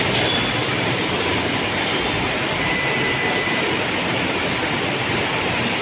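A room air cooler's fan running with a steady rush of air, with a few faint paper rustles near the start as register pages are handled.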